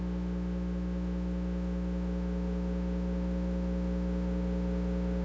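Steady low electrical hum, with no other sound.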